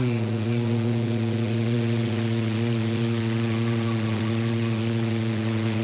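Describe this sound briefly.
Multirotor drone's electric motors and propellers humming steadily.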